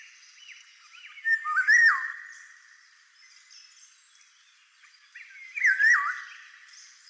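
Eurasian golden oriole singing: two loud, fluting whistled phrases that glide up and down in pitch, about one and a half seconds in and again about five seconds in. Other small birds chirp faintly and higher-pitched behind it.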